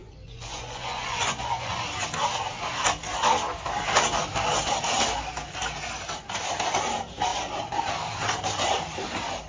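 A straightedge scraped along a wall of wet cement render, levelling the plaster in uneven strokes.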